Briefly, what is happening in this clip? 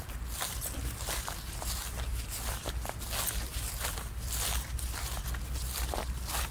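A person walking through long grass, each step a short swish in a steady walking rhythm, over a low steady rumble.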